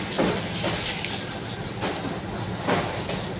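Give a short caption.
Thin clear plastic food bag crinkling and rustling as it is handled, opened and squeezed empty, with irregular sharp crackles.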